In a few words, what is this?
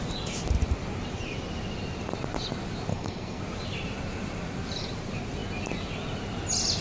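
birds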